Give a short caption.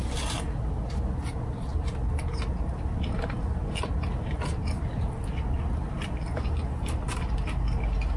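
Close-up chewing of a mouthful of spicy chicken sandwich, with scattered wet mouth clicks and smacks over a low steady hum.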